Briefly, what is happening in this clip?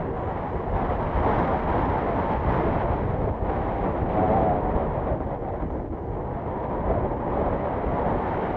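Wind buffeting a GoPro's microphone in paragliding flight.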